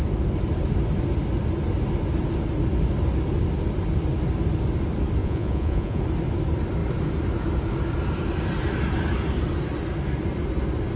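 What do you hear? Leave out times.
Semi-trailer truck driving on a country road, heard from inside the cab: a steady low engine and road rumble.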